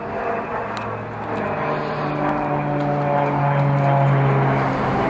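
An engine running with a steady low hum, growing louder and at its loudest near the end.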